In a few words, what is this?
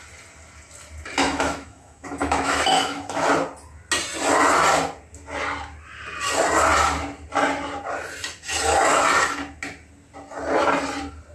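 spatula and pot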